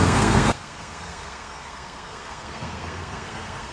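Steady outdoor background noise of distant road traffic, an even low hum with no distinct events. It follows the loud end of a spoken word that cuts off abruptly less than a second in.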